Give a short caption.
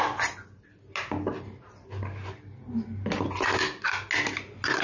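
A steel spoon scraping and clinking against a steel container as thick batter is scooped out into a plastic bowl.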